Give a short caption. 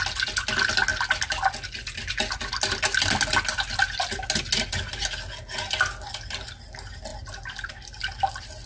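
Wire whisk stirring a thin lemon pie filling in a glass bowl over a pot of water, its wires clicking and scraping against the glass.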